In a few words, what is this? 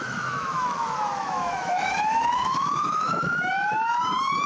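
siren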